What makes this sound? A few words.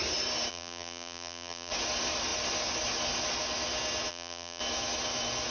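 drill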